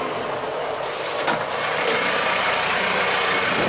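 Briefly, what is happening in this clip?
Diesel engine of a 75 hp Kubota tractor running steadily at a constant speed, heard from inside the cab.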